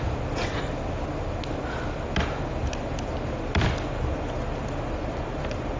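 A few separate sharp clicks and taps from a small cosmetic tube being handled with long acrylic nails close to the microphone, the loudest a little after three and a half seconds in, over faint steady room noise.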